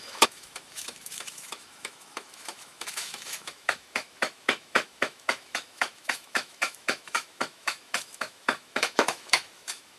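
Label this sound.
hand tool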